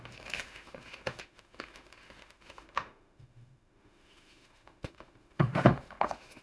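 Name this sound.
chalk crumbling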